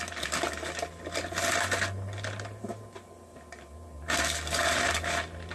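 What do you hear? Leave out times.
Rummaging through a bag of makeup: cases and items rustle and clatter in uneven bursts.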